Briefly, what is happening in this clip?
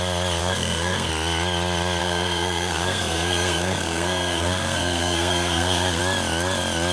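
Small petrol engine of a CY80 mini power tiller running steadily while its rotary tines till the soil, its pitch wavering up and down as the load changes.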